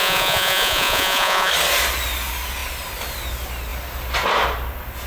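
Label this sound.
power drill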